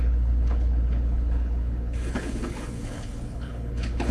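A few faint, scattered clicks and ticks of a hand screwdriver turning screws into the Snoo's plastic base, over a steady low hum.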